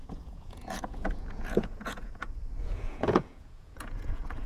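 Scattered clicks, rattles and knocks of hands working battery cable connections and handling a battery in its battery box, with a louder knock a little over three seconds in.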